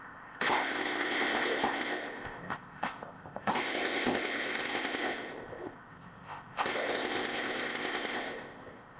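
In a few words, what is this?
gunfire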